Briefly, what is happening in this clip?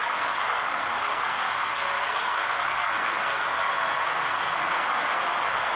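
Kenworth T800 semi tractor's Paccar MX six-cylinder diesel engine running as the truck drives slowly and turns.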